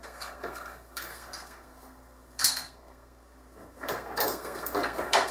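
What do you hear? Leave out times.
Heavy steel chain clinking and rattling as it is handled against a steel rig.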